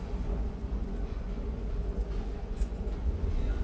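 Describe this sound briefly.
Schindler hydraulic elevator running.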